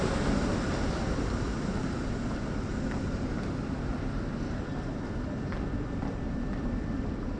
Tram in the Grote Halstraat
Tram, cycles and some pedestrians passing. Recorded in the Grote Halstraat in Den Haag (The Hague).
Zoom H2 recorder with Sound Professionals SP-TFB-2 binaural microphones.
The Hague, The Netherlands, 8 October 2009, 20:02